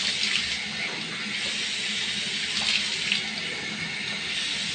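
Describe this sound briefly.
A bathroom tap running steadily into a sink while foaming cleanser is rinsed off a face with handfuls of water, with a few louder splashing swells.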